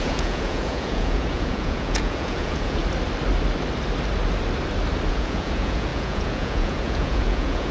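Steady rushing of white-water river rapids below a dam, with a low rumble underneath and a single faint click about one and a half seconds in.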